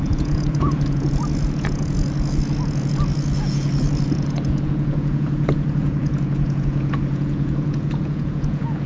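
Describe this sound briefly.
Boat motor running steadily with an even, low hum and a rumble underneath.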